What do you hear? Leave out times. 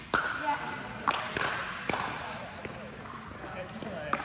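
Pickleball paddles striking a plastic ball and the ball bouncing on a hard indoor court.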